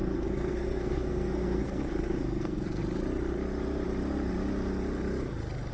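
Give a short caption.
Single-cylinder dual-sport motorcycle engine running steadily as the bike is ridden.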